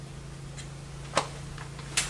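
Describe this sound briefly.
Scattered sharp clicks and taps as track-light heads are swivelled and aimed on a ceiling track, over a steady low hum.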